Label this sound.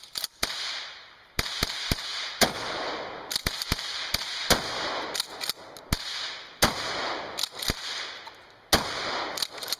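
gunshots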